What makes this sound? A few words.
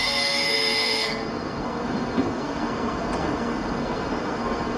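departure bell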